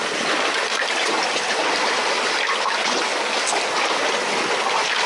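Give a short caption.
Seawater lapping and splashing against a fishing boat's hull: a steady wash of water with irregular small slaps.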